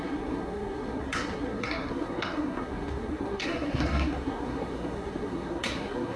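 A spoon clinking against a measuring cup while thick cashew sour cream is scooped out. The sharp clicks come in small groups about half a second apart, and there is a dull low thump about three and a half seconds in.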